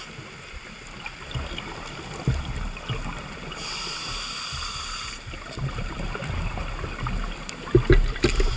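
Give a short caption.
A scuba diver breathing through a regulator, heard underwater.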